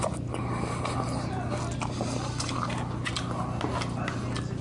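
A person chewing a mouthful of poke bowl salad, close to the microphone: soft, irregular wet mouth clicks and smacks.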